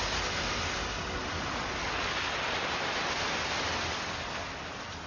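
Ocean surf: a wave washes in, swelling about halfway through, then the sound slowly fades out.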